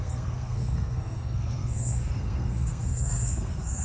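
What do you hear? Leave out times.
Outdoor ambience.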